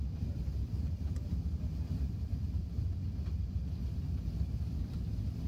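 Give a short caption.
Steady low rumble of an Airbus A380-800 in its climb, heard inside the cabin: the four Engine Alliance GP7270 turbofans and the airflow past the fuselage.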